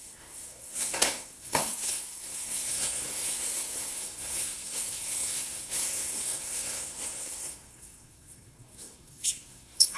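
Cloth rustling as clothes are handled and folded, a hissy rustle lasting several seconds. A couple of sharp taps come near the end.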